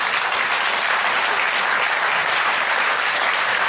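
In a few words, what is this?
applause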